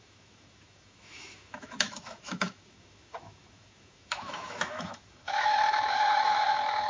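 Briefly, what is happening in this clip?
Sony TC-K222ESG cassette deck mechanism: clicks and clacks as the cassette door opens and a tape is loaded.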